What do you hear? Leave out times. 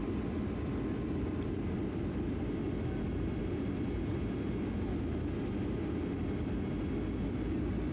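Steady cabin noise inside a Boeing 757-300 on approach: an even, loud rumble of engine and airflow heard from a window seat over the wing, with faint steady tones above it.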